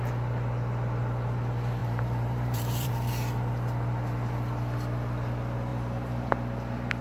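Steady low hum of running grow-tent equipment, with a brief rustle of leaves being handled about halfway through and a few light clicks near the end.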